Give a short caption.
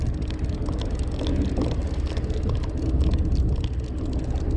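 Steady low rumble with a faint steady hum: a fishing boat's engine running at idle, with wind buffeting the microphone.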